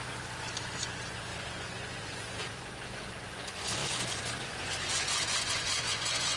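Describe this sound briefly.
A motor vehicle engine running with a steady low hum.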